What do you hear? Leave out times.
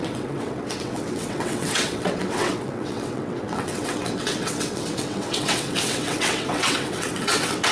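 Plastic packaging and a paper envelope handled while unpacking a box.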